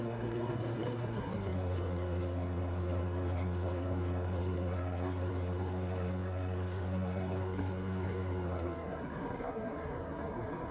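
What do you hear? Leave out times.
A car driving on a bumpy road, heard from inside the vehicle: a steady low engine drone over road and tyre noise.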